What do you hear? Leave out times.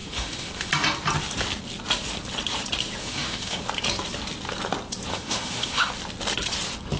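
Sesame seeds being crushed with a wooden pestle in a small bowl.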